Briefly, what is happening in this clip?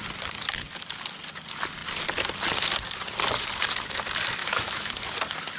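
Twigs, branches and brush crackling and snapping in a dense, irregular run of sharp cracks.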